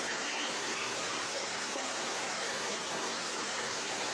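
Steady rush of running water, like a stream, with a few brief high bird chirps in the first second.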